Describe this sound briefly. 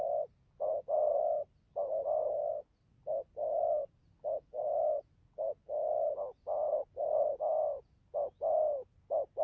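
Spotted dove cooing.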